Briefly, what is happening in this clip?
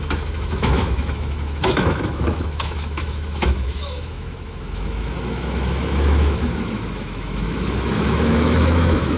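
Autocar ACX front-loader garbage truck with a Curotto-Can arm.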